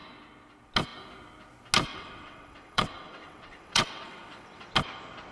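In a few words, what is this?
clock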